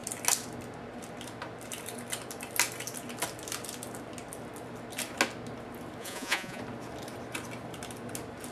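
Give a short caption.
Foil-backed adhesive tape and the ribbon cable being peeled and crinkled off the back of a laptop LCD panel.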